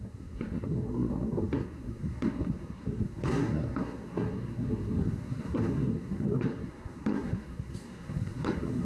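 Aerial fireworks shells bursting in a string of sharp bangs, about one a second, the loudest about three seconds in.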